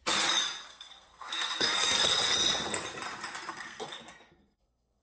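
Handling noise from the recording phone as it is moved and set in place: a sudden knock, then a couple of seconds of scraping and rubbing against the microphone that fades out near the end.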